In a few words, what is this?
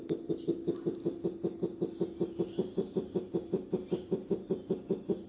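owl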